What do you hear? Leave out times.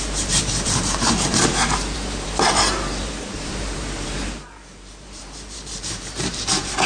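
Orange peel scraped on a fine rasp grater.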